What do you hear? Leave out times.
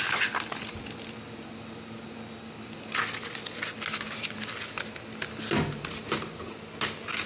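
A plastic DVD case and its disc being handled: scattered clicks and rustling.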